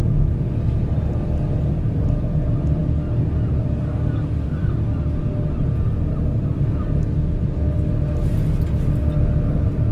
Quai des Frégates, Saint-Nazaire, France - Saint-Nazaire, buoy and beacon cemetery
Buoy and beacon cemetery and Cargill factory